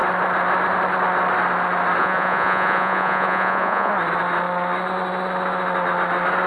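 Quadcopter's electric motors and propellers whirring steadily in flight, heard close up. About three and a half seconds in, the pitch rises briefly, then drops and holds a little lower as the throttle eases back.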